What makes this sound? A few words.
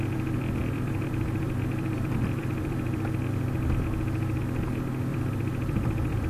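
hum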